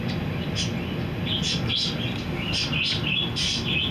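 A bird chirping: a quick, irregular run of short high chirps that starts about a second in and gets busier toward the end.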